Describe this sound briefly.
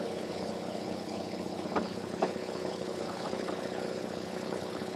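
Bucket truck's engine running steadily, powering the boom's hydraulics as the bucket is raised and lowered, with a few short knocks.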